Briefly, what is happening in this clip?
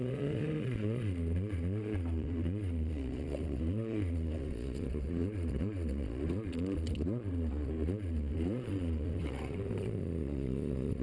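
Snowmobile engine revving up and down over and over as the sled works through deep snow, with a few sharp knocks.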